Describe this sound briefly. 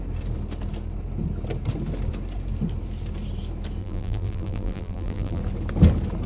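Tofaş Kartal's engine running inside the cabin while the car drives a rough dirt track.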